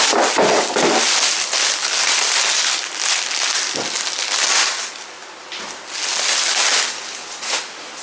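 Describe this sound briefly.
Cardboard shipping box being opened and handled, with irregular rustling, scraping and crinkling of cardboard and packing in uneven bursts with short pauses.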